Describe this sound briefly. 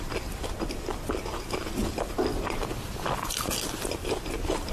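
Close-miked eating: a piece of fried sweet pastry being bitten and chewed.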